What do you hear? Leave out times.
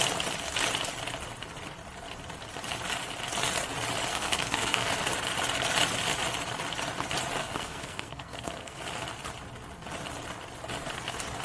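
Rain falling steadily.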